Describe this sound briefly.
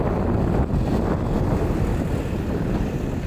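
Wind rushing over the microphone of a moving vehicle, with the low rumble of the ride underneath.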